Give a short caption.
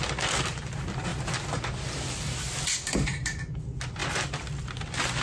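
Kraft packing paper crinkling and rustling as a large cardboard rocket body tube is pulled out of its cardboard shipping box and unwrapped.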